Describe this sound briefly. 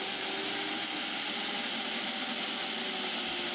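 Loaded multi-axle diesel lorry running past and pulling away.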